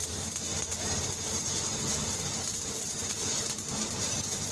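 Stick (SMAW) welding arc crackling and sizzling steadily as an electrode burns overhead, over a steady low hum.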